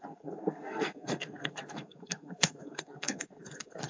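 Irregular light clicks and crinkly rustling of objects being handled at close range, with one sharper click about two and a half seconds in.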